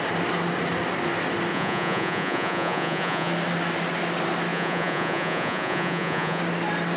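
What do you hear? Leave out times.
A Toronto TTC subway train giving off a steady rushing noise with a low, constant hum.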